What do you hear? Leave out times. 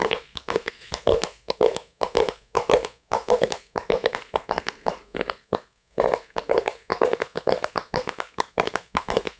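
Fingertips and nails tapping quickly and lightly on a tablet in a cat-print cover, a dense run of soft taps.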